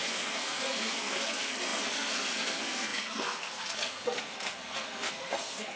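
Water running from a kitchen tap into the sink as a pot is rinsed. About halfway through, the flow thins and gives way to light knocks and clatter of the pot against the sink.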